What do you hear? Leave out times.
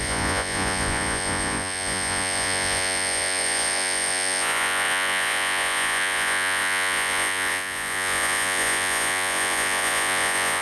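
Model airplane's motor and propeller heard from an onboard camera: a steady whine over a rushing noise.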